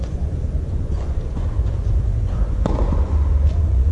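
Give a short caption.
Tennis ball struck by rackets and bouncing on the clay court.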